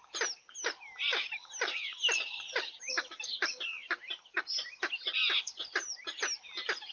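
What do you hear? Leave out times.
Swamphen calls.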